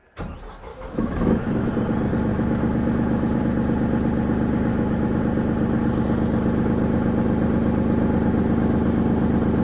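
The 49 hp turbo diesel engine of a Mongoose 184-HD trailer sewer jetter cranks for about a second, catches, and settles into a steady idle. Its high-pressure water pump is left engaged, so the engine is running it.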